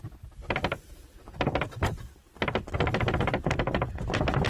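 Sheet of paper rustling and crackling as it is handled and tapped to pour excess embossing powder back into its pot. The crackle comes in short bursts at first and becomes nearly continuous from about two and a half seconds in.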